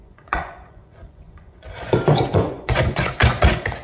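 Wire balloon whisk beating a runny egg, sugar and oil batter in a plastic mixing bowl: quick, rhythmic clattering strokes, about four a second, starting about halfway through, after a single light click about half a second in.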